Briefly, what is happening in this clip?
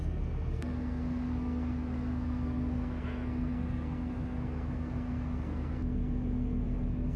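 A ferry's engines droning steadily and low.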